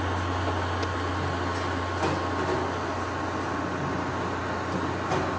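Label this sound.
hum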